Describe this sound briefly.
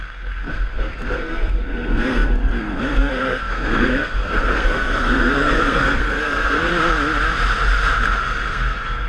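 Husaberg TE 300 single-cylinder two-stroke enduro engine revving up and down continuously as the bike is ridden over rough dirt trail, with heavy wind rumble on the helmet camera.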